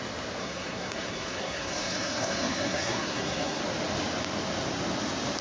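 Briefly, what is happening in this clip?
Freight train passing close behind a CSX diesel locomotive: engine running and wheels rolling on the rails, growing steadily louder.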